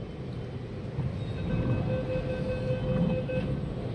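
Delhi Metro Violet Line train pulling slowly alongside the platform and coming to a stop, with a steady low rumble. A steady tone sounds for about two seconds in the middle of the stop.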